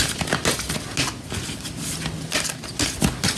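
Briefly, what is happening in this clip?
A deck of oracle cards being shuffled by hand, the card edges flicking and slapping against each other in an irregular run of short, soft snaps.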